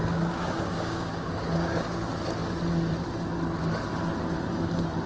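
Motorboat engine running at a steady drone, with rushing water and wind noise on the microphone.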